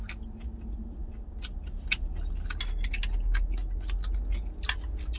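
Eating sounds: a wooden spoon clicking and scraping against a food container, with chewing and sipping, over a steady low rumble.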